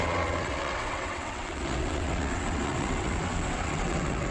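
Twin turbofan engines of a Citilink Airbus A320 airliner at takeoff thrust as it climbs away: a loud, steady, deep jet noise.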